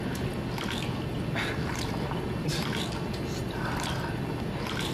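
Water trickling and dripping in a small tabletop pump-and-tubing machine, with a few faint, irregular drips and clicks over a low, steady background.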